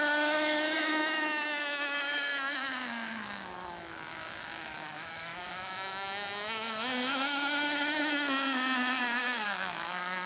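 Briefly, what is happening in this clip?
Radio-controlled racing boat run at full throttle, giving a high buzzing whine.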